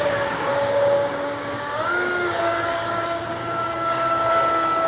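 High-pitched whine of a Proboat Supersonic Wake 48 RC speedboat's TP4090 730kv brushless motor running at speed on the water. The pitch steps up slightly about two seconds in, then holds steady.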